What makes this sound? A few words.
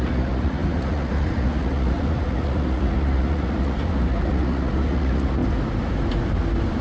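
ambient noise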